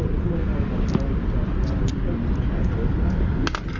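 Steady outdoor background of low rumble and faint murmuring voices, with a few light clicks as polished stone cabochons are picked up from a display tray.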